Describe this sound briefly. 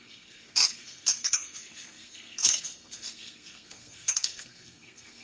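Flock of caged lovebirds calling.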